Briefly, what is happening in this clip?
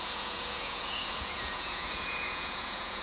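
Steady background noise of a railway station platform under its canopy, with the hum of distant trains.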